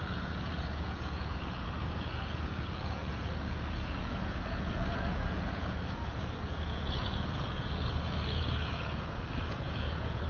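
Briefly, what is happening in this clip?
Steady low drone of a nearby boat's engine running, with a crowd talking faintly over it.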